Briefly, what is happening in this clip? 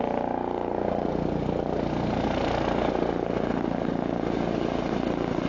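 Eurocopter EC135 twin-turbine rescue helicopter with a Fenestron tail rotor, flying in close and hovering low over snow.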